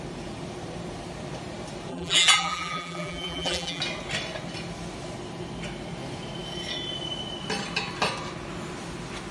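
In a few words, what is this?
metal clank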